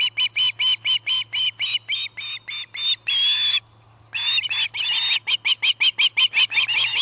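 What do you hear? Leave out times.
Osprey calling.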